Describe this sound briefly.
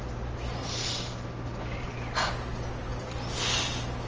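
A man breathing hard through a set of leg extensions.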